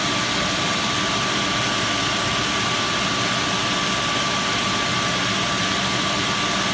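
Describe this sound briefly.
Automatic wood copy shaper running, its high-speed cutter spindles milling a wooden workpiece with a steady mechanical whine.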